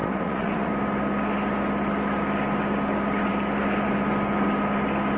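Sailboat's inboard diesel engine running steadily, a constant unchanging drone with a low hum.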